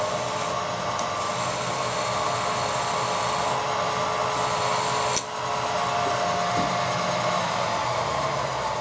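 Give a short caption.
Milling machine spindle running with a steady whine while a 3/8-inch drill cuts into a bronze casting.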